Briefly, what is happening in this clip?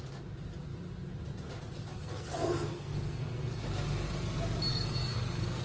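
A plastic bucket scraping up loose cement powder from a concrete floor and tipping it into a bag, a few times, over a steady low rumble.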